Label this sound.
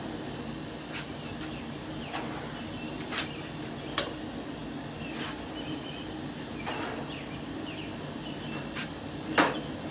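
grill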